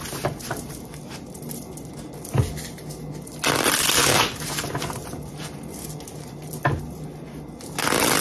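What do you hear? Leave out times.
A deck of tarot cards being shuffled by hand.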